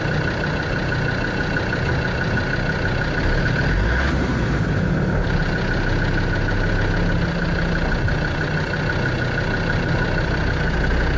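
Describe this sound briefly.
Land Rover Defender 90 Td5's five-cylinder turbodiesel running at low revs as the truck crawls over a rocky dirt track, with a steady high whine over the engine.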